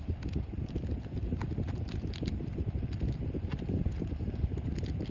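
Close-up handling sounds of a small plush zip pouch being packed with miniature plastic stationery: scattered light clicks and taps over a dense low rustle, with a brighter scrape near the end as the pouch is zipped shut.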